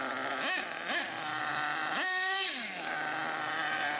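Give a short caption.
HPI Savage XL nitro RC monster truck's small glow-fuel engine running hard, with a high-pitched buzz that climbs and falls as the throttle is blipped and the truck accelerates and slows, several quick rev-ups through the run.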